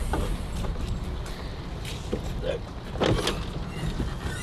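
Scissor door of a replica Lamborghini being opened: a couple of sharp clicks from the latch about three seconds in, then a short squeak as the door swings up near the end, over a low steady rumble.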